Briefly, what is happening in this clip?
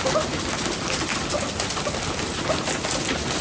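Guinea pigs eating hay: a run of faint crunches, rustles and small clicks from chewing and pulling at the dry stalks.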